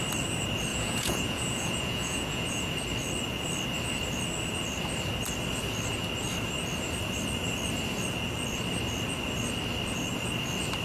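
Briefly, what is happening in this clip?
Night insects calling: crickets keep up one steady high trill.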